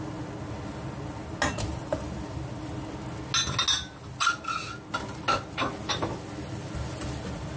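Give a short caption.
A utensil stirring in a pan.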